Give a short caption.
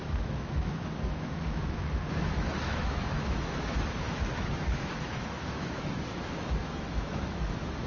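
Sea surf washing against a rocky shore, with wind buffeting the microphone in gusty low rumbles.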